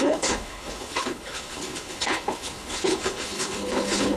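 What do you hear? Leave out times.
Dishes and plastic containers clattering and knocking at a kitchen sink as they are washed and set down, with many sharp clinks.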